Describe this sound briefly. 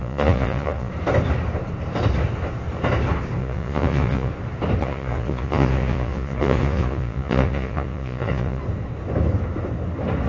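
Kintetsu 21000 series Urban Liner Plus electric limited express running at speed, heard from on board: a steady rumble of wheels on rail.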